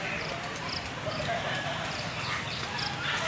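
Outdoor crowd ambience: a low murmur of distant voices, with a few faint, short high chirps of birds.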